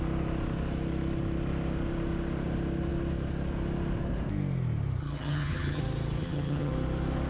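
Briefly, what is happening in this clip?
Motorcycle engine running at a steady riding speed over a constant rushing noise.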